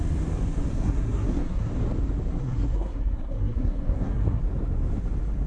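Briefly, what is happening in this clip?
Steady low rumble of tyres and engine from a car being driven.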